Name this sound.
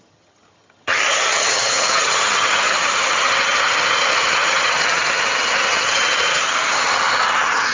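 domino joiner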